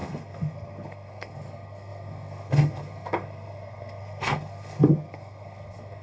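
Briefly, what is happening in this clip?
Hands opening a cardboard Panini Immaculate Baseball trading-card box: irregular knocks of the box and lid against the table, with brief scraping and rubbing as the box is slid open and the inner box lifted out.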